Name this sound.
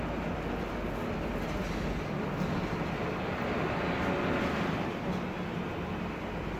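bus engine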